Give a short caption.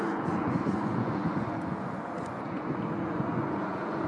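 De Havilland Mosquito's twin Rolls-Royce Merlin engines running, a steady drone.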